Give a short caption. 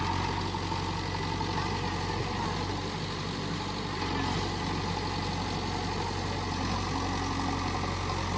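JCB 3DX Xtra backhoe loader's four-cylinder diesel engine running with a steady low drone as the machine works its front bucket through deep pond mud.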